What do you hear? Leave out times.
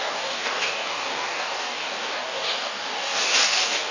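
Food sizzling and frying in a hot wok over a gas burner, a steady hiss.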